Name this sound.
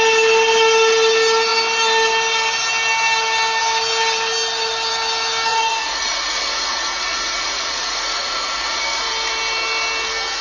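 power tool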